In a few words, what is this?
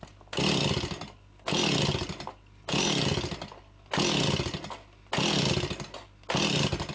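chainsaw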